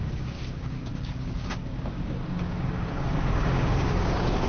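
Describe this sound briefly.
A road vehicle going past.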